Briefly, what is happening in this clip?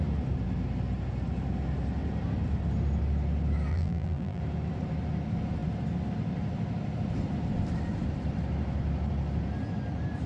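Scania L94UB single-deck bus under way, heard from inside the passenger saloon: a steady low drone of its diesel engine mixed with road and tyre noise, swelling and easing slightly as it drives.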